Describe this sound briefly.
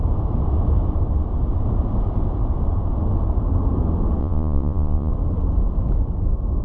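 A car's V6 engine and road noise, heard from inside the cabin while driving: a steady low rumble.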